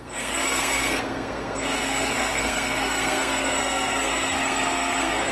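Cordless drill boring into a sandal wedge: the motor spins up and runs for about a second, stops, then runs steadily for about four seconds. A short, louder sound comes near the end.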